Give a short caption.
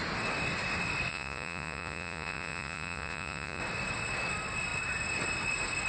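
An R160A New York City Subway train pulls in and brakes toward a stop: a steady rumble of steel wheels on rail with a high squeal.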